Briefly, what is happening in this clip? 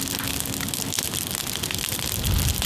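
Charcoal fire crackling and popping under roasting meat, with many sharp irregular pops over a faint hiss.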